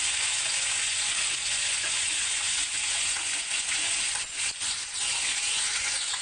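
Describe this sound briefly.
Fish steaks rubbed with salt and turmeric frying in hot mustard oil in a nonstick pan: a steady dense sizzle with continual crackling and pops of spitting oil.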